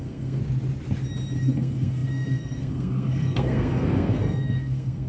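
Warsaw Metro train interior as it comes to a standstill at a station: a steady low hum from the train's equipment, intermittent high-pitched beeping from about a second in, a hiss around three seconds in, and a sharp knock at the very end.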